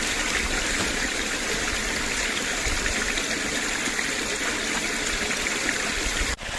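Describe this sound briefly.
A brook running steadily through a gorge, a continuous rush of water.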